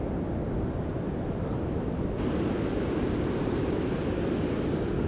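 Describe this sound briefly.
Steady rush of river water pouring over a low-head dam.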